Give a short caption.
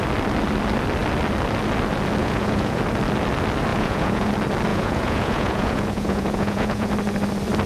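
3DR Solo quadcopter's electric motors and propellers whirring steadily, heard from the GoPro riding on the drone, a steady hum under a rush of wind noise on the microphone.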